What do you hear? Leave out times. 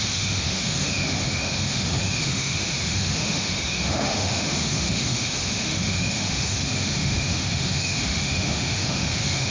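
Large fire burning through a vehicle repair workshop: a steady, loud roar with a few sharp pops.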